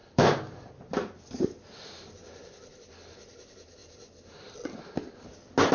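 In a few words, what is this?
salt mill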